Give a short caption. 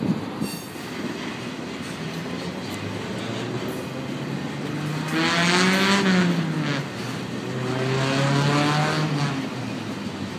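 Union Pacific double-stack container train rolling past with a steady rumble of wheels on rail.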